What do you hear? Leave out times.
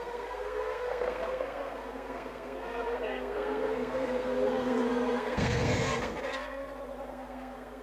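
A1GP single-seater race cars' engines revving, several at once, the pitch rising and dropping back again and again as they accelerate and change gear.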